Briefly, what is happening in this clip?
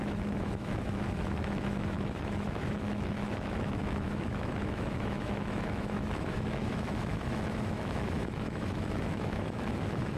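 DJI Phantom 1 quadcopter's four propellers and motors, heard from the camera riding on the drone.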